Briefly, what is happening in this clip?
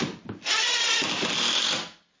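DeWalt cordless impact driver driving screws through a floating-shelf bracket into the wall. It runs in bursts.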